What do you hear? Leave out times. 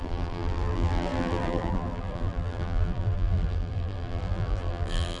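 Wind rumbling over the microphone of a moving bike, a steady low rush throughout.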